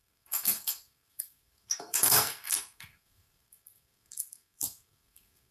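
Small plastic Lego bricks handled and pressed together: scattered sharp clicks and light rattling. The loudest cluster comes about one and a half seconds in, with a couple of faint ticks later.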